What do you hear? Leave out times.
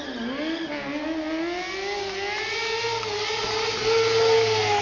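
Suzuki GSX-R600 sport motorcycle's four-cylinder engine revved in quick throttle blips.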